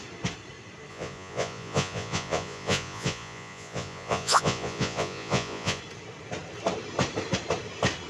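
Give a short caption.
Express train coaches rolling past, their wheels clicking over rail joints, the clicks coming faster as the train gathers speed.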